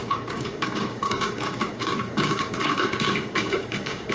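Hand screwdriver driving a wood screw into a pine board: a run of irregular clicks and creaks, a few louder around the middle.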